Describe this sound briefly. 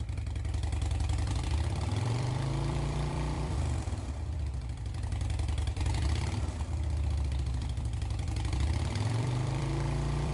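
2006 Harley-Davidson Dyna Wide Glide's fuel-injected Twin Cam 88 V-twin running through its stock mufflers.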